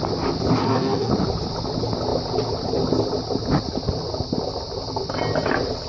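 Engine oil draining out of a John Deere 720 diesel tractor's crankcase into a bucket, a steady pouring trickle, with a few light knocks about three and a half and five and a half seconds in. The oil is being drained because it is contaminated with coolant.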